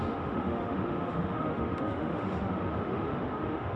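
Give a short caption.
Steady, even background noise with a faint constant high tone running through it, unchanging throughout.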